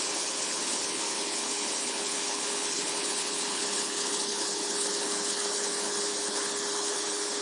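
Electric pressure washer running steadily, its motor and pump humming under the high hiss of the water jet spraying the evaporator coil of a split air conditioner's indoor unit.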